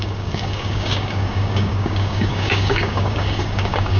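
A man chewing a mouthful of hot dog in a bun: a few faint, soft clicks, heard over a low steady hum.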